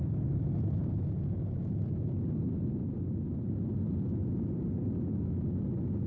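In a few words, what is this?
jet engine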